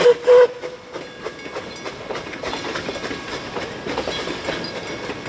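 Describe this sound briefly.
Puffing Billy's NA-class 2-6-2T steam locomotive 12A working past with steam hiss and slow, widely spaced exhaust chuffs.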